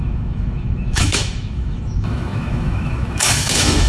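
A single shot from an AirForce precharged pneumatic air rifle about a second in, a short sharp crack while it is being sighted in. Near the end come a couple of softer, rougher noises and a click.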